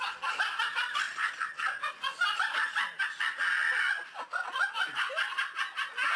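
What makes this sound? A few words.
laughter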